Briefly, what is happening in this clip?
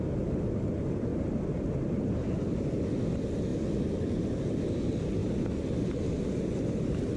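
River rapids rushing steadily, heard as a dense low rumble with little hiss.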